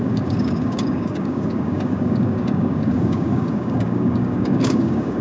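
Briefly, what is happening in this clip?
Steady motor-vehicle noise, a car's engine and road sound running evenly.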